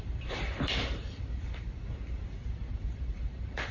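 Tarot cards being handled: a short swish of cards sliding about half a second in, ending in a sharp card snap near one second, then a single faint click near the end.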